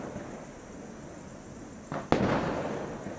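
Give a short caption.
Fireworks and firecrackers bursting in the distance.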